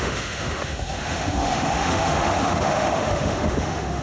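Chevrolet S10 pickup's engine running hard as its wheels spin through wet sand and mud, under heavy wind noise on the microphone. The engine note swells from about half a second in and eases near the end.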